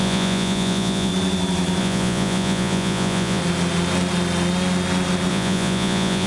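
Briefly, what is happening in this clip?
Quadcopter's electric motors and propellers running steadily in flight, heard close up from a GoPro mounted on the airframe: a loud, even hum with a thin high whine above it.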